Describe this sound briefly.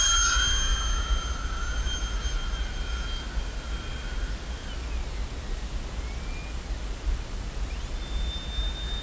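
Whine of a ParkZone Habu's electric ducted fan passing overhead.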